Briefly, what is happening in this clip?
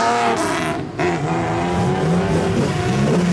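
Straight-piped exhausts of old Japanese cars revving as they pull away one after another, the engine note rising and falling over and over with repeated blips of the throttle.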